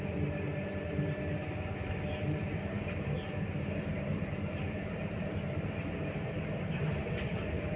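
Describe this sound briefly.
Inside a Scania K230UB city bus under way: its rear-mounted nine-litre five-cylinder diesel running steadily, heard as a low rumble with a few held engine tones over road noise.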